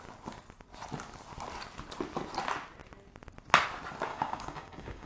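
Small doll clothes and accessories being handled and set down on a glass tabletop: soft rustles and light taps, with one sharper tap about three and a half seconds in.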